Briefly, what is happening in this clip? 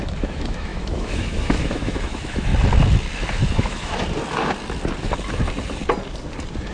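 Mountain bike riding fast down a dirt forest trail: tyres running over loose dirt, pine needles and roots, with the bike rattling and knocking over bumps throughout and a low rumble underneath.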